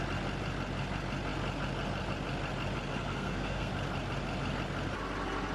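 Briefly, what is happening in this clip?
6.6L Duramax V8 turbodiesel idling steadily after a fuel filter change and priming, run to check the new filter for leaks.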